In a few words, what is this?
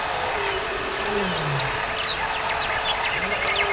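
lion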